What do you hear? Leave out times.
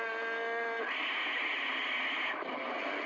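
Stryker CB radio receiving a weak skip signal through its speaker.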